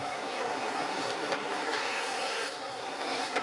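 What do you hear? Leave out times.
Landis surface grinder running, its abrasive wheel grinding the bottom face of cast straight edge castings as the table reciprocates, with a steady hum from the spindle.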